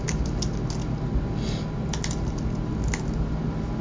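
Computer keyboard typing in scattered keystrokes that stop about three seconds in, over a steady low hum.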